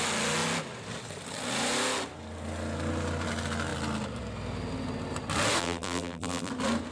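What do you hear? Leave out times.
Monster truck engines revving hard, the pitch rising and falling again and again, with several loud surges of throttle.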